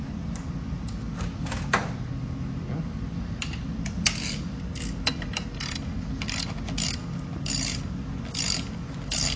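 Ratchet wrench clicking in short, uneven runs as the engine's crankshaft is turned over by hand. A steady low shop hum runs underneath.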